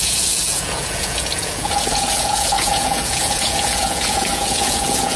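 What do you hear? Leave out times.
Water running from a tap and splashing as a small plastic feeder cup is rinsed under the stream.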